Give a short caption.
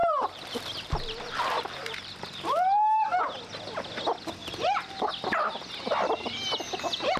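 Chickens clucking.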